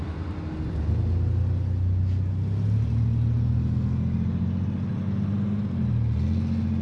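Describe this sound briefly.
Road traffic.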